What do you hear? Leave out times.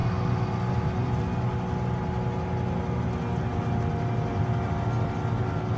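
Scania Citywide LE 12M city bus heard from inside the passenger cabin while driving.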